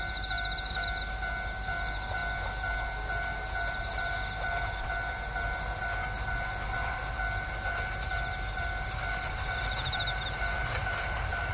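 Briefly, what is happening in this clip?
Ueda Kotsu electric train running past on the line, wheels clicking over the rail joints.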